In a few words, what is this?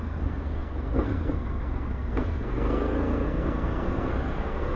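motorcycle engine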